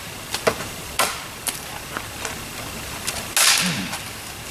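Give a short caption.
Sharp snaps and cracks of dry twigs and small branches as a cut branch is handled and pulled free of a brush pile: about a dozen separate snaps at uneven intervals.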